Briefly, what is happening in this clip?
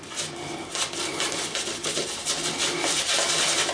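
Shaving brush scrubbing soap lather around the face: soft, irregular wet rubbing and swishing strokes.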